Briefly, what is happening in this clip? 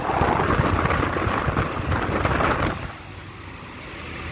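Wind buffeting the microphone over the running rumble of a moving passenger train, heard from an open carriage doorway.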